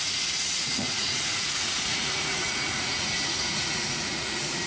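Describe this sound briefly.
Twin-engine Airbus A320-family jet airliner's engines.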